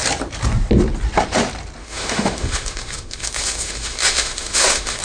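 Foil trading-card pack wrappers crinkling as packs are handled, and a foil pack being torn open, with irregular crackles.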